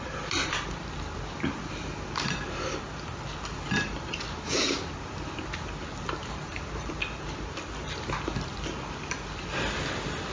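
Close-up eating sounds: chewing and small clicks of food handled on a plate by hand, with a sharp clink about half a second in, a few more knocks, and a longer noisy smack around four and a half seconds in.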